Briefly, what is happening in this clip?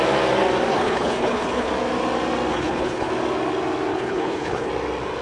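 Paramotor of a powered paraglider flying past overhead.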